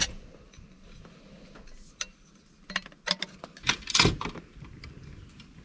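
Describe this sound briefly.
Metal camping gear clinking and clattering as it is handled: a sectioned tent pole, metal tent pegs and a carabiner on a coiled rope. The sharp jingles come in clusters, with quieter small clicks between them.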